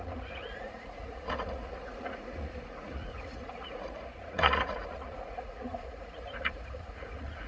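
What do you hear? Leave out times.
Sailing yacht under way close-hauled and heeled: water rushing along the hull with wind buffeting the microphone. A few sharp knocks.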